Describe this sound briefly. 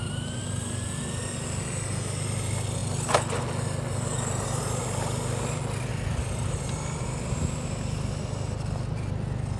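HBX Vanguard 903 1/12-scale electric RC truck driving on asphalt, its motor whining in short rising bursts as it accelerates.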